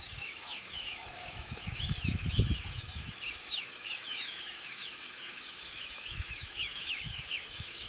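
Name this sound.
cricket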